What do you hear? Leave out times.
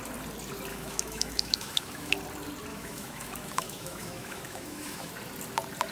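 Water trickling and splashing in a tiered stone fountain, steady throughout, with many scattered sharp drips and clicks.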